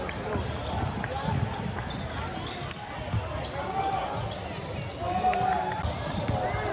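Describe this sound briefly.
Basketball game sound in a gym: a basketball bouncing on the hardwood court as players dribble.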